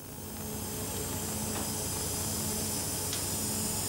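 Steady hiss with a low hum from a wafer-stepper lithography test rig, swelling in over the first second. There is one faint click about three seconds in.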